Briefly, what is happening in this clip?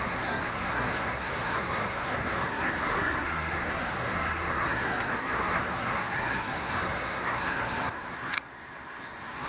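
Steady city street background noise with the hum of traffic.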